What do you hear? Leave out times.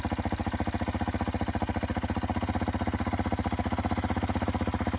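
Kawasaki KLX230's single-cylinder four-stroke engine running at a steady, unchanging speed.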